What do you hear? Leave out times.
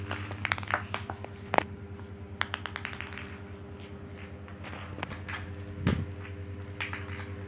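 A steady low hum throughout.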